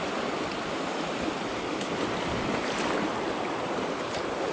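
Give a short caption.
Steady rush of a fast, cold river running over a rocky riffle close by, with a few faint clicks.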